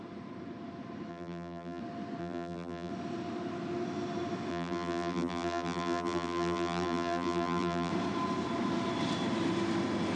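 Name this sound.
freight train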